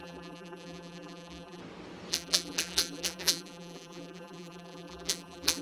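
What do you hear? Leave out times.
Ratcheting PVC pipe cutters clicking as they are squeezed through a PVC pipe: a quick run of about six sharp clicks.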